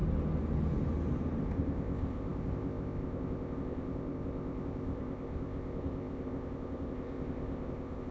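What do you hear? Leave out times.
Car driving, heard from inside the cabin.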